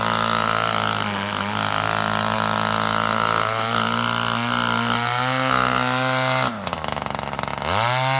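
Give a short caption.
BFS 40 petrol brushcutter engine (1 hp) revving at high speed as the line head cuts grass.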